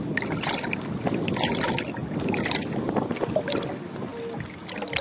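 Wind buffeting the microphone over the wash of sea water, with short hissing surges about once a second.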